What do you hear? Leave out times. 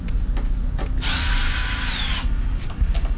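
Makita cordless drill-driver backing screws out of a washing machine's front frame. It runs in about a dozen short bursts, each a whine that climbs to speed, holds briefly and winds down as the trigger is released.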